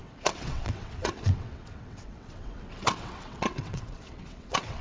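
Badminton rackets striking a shuttlecock in a rally, a series of sharp cracks from about half a second in, with players' feet thudding on the court between shots.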